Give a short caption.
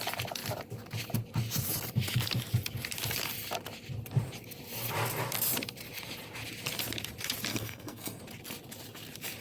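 Pages of a small sketchbook being turned and handled: stiff, paint-coated paper rustling and crackling, with scattered light taps.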